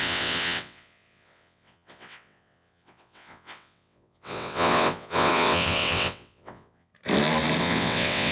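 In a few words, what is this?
electric ratchet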